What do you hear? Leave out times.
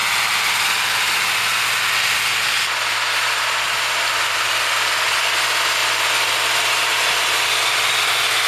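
Zetor 11245 tractor's diesel engine running steadily under load, pulling a power harrow through the soil.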